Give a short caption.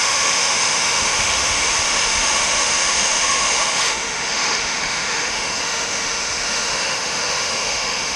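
Handheld gas torch burning with a steady hiss as it heats a boat's propeller hub to loosen it on the shaft.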